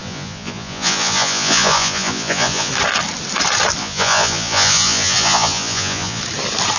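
A wooden spatula stirring and scraping an egg and bread mixture around an aluminium camping pot. It starts about half a second in as an irregular run of scrapes and knocks against the metal.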